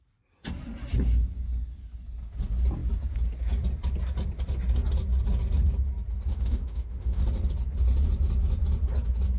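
1977 Chevrolet C-10's 454 big-block V8 cranked and firing up about a second in, then running steadily with a deep, low exhaust note until it cuts off near the end.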